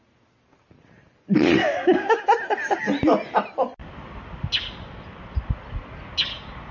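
A person laughing in a burst of quick, bouncing pulses for about two and a half seconds. Then steady hiss with two short high chirps.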